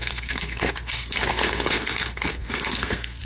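A pack of flash tinsel being handled: a quick, uneven run of plastic crinkling and crackling for about three seconds that stops near the end.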